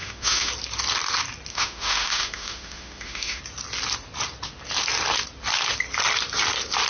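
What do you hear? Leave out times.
Slime being pressed and worked by hand, making a dense, irregular run of crackling, crinkly squishes and crunches.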